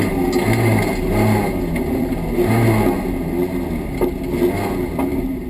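Drift car's engine heard from inside the cabin, revved in several short swells over the first three seconds, then running more evenly and a little quieter.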